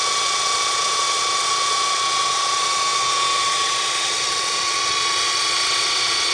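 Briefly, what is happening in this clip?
GE 9-inch DC electric motor spinning steadily, a constant high whine over a hiss.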